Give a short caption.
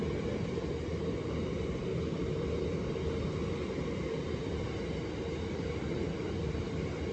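Freight train hauled by a Class 66 diesel locomotive passing through without stopping.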